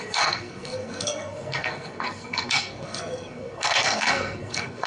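Crisp fried papdi wafers being set down one by one on a plate, making an irregular series of light clicks and clatters, with the loudest cluster about three and a half seconds in.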